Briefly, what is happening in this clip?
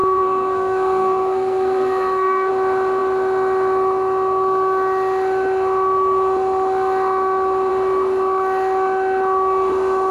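DJI Inspire 1 quadcopter's motors and propellers whining at a steady pitch as it climbs.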